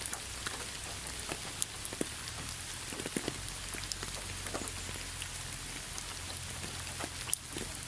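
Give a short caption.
Steady rain: a constant hiss with many separate drops ticking, over a faint low steady rumble.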